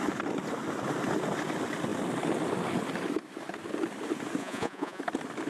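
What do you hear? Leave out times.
Steady crunching and rattling of a dog-pulled mushing rig travelling fast over a snow-covered road, mixed with wind rushing over the microphone.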